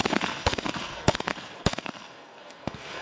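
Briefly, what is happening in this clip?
Handgun shots in a practical pistol drill, each with a short echo trailing off.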